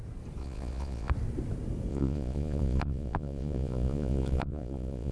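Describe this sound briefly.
Steady low rumble of wind buffeting the camera microphone on an open bass boat.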